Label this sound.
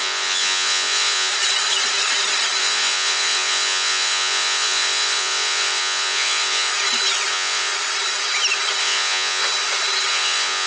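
jet engine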